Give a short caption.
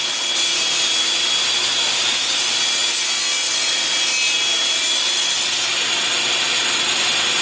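Bosch REAXX jobsite table saw running at full speed with a high, steady whine, its blade ripping a long wooden board, the pitch sagging slightly under the load of the cut.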